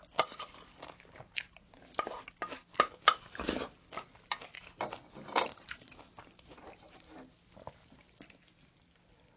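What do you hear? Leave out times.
Close-miked chewing and crunching of food, with the clicks and scrapes of chopsticks against a bowl, in many short irregular bursts.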